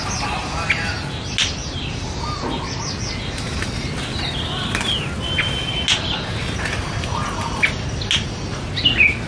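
Male yellow-vented bulbul (trucukan) calling in short chirps and brief trills while fluttering its wings at a hand, with a few sharp clicks in between.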